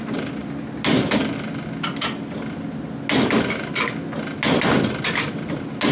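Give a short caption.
Wrench on ARP connecting-rod nuts as they are loosened and retorqued.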